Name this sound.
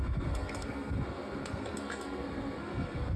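oil can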